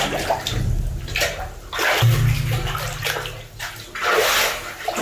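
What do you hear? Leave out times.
Water splashing and sloshing in a large steel tank as a child moves through it, in several bursts.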